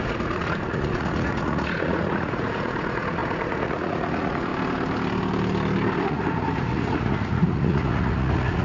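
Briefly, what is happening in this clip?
Electric drum-type wood chipper running loud and steady as it chips branches fed into it, with occasional sharp knocks.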